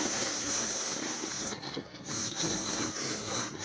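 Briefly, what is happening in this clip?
Wooden toy trains, an engine and coaches, rolling along a toy railway track.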